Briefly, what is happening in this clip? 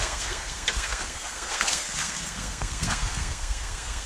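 Water splashing and sloshing as a netted helicopter catfish thrashes at the surface of its tank.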